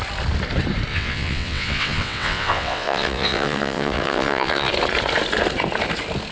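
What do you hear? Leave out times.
Wind buffeting the microphone of a camera on a mountain bike ridden fast down a rough dirt trail, with a deep rumble and a constant run of knocks and rattles from the bike over the bumps.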